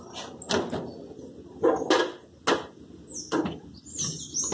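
Consul refrigerator door and plastic freezer-compartment flap being opened and handled: a series of about six sharp plastic knocks and clacks. Birds chirp near the end.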